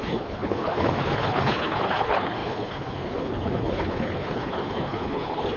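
Strong wind buffeting the microphone, a loud, steady rushing noise, with a low steady hum underneath.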